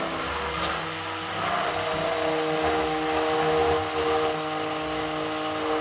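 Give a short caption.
Hand-held immersion blender running in a bowl of melted butter with sugar and vanilla sugar, whipping it until foamy. A steady motor whine whose pitch shifts a few times.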